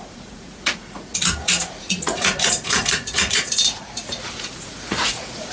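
A single click about a second in, then a quick run of sharp clicks and clattering knocks for about two and a half seconds, from a person moving about and working switches as the ceiling fan is switched on.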